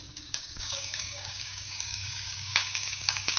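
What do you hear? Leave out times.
Mustard seeds and dal crackling in hot oil, with scattered sharp pops.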